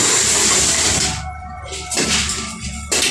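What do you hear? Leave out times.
A plastering tool scraped along a freshly plastered cement wall in two long strokes.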